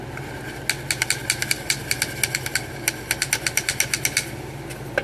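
A makeup brush tapping and clicking against a small plastic cosmetics pot as it picks up color: a quick run of light clicks, about eight a second, starting about a second in and lasting some three seconds.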